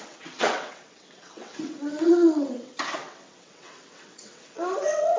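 A small child's wordless whiny calls, twice, the first arching up and down in pitch and the second rising and held, with a few short clicks of a plastic spoon against a plastic dessert cup.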